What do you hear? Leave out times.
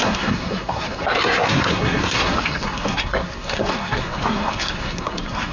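Water sloshing and slapping against the hull of a small boat on rough sea, with wind buffeting the microphone and a steady low rumble underneath. The splashes come irregularly.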